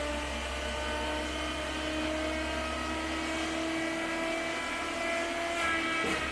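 Construction mortar pump's motor running steadily: a deep hum under a whine whose pitch drifts slowly, shifting a little near the end.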